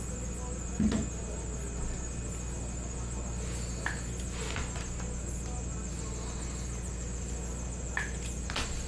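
Trading-card blaster boxes being handled on a table: one dull thump about half a second in, then a few scattered light clicks and taps of cardboard packaging, over a steady faint hum and high whine.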